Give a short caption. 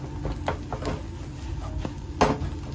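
Wooden spatula scraping and knocking against a nonstick frying pan as fried mashed potatoes are turned and pressed, with scattered sharp knocks.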